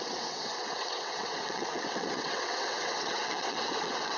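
Steady outdoor rushing noise with no distinct events, slowly getting a little louder.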